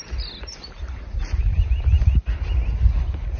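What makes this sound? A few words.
bird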